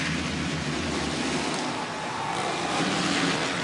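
A pack of 450cc four-stroke supercross motorcycles racing at full throttle, their engines blending into one steady, loud drone.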